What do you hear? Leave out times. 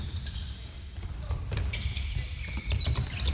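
Sneaker soles squeaking on a wooden gym floor and players' footfalls during a fast neohockey game.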